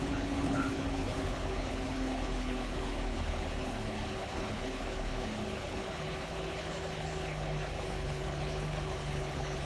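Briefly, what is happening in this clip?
Single-deck bus's interior fan whirring loudly and steadily with a pulsing hum, over the engine drone of the bus.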